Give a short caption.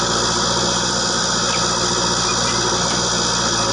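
Diesel engine of a JCB 3DX backhoe loader running steadily at idle, with a few faint clicks.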